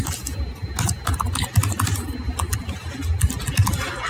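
Typing on a computer keyboard: an irregular run of sharp key clicks as an email address is entered into a login field.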